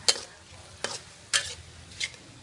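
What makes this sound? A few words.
wok stir-frying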